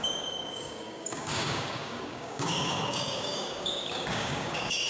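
Volleyball play in a sports hall: about three sharp ball hits ring out in the hall, among short high squeaks of shoes on the court floor and a few scattered voices.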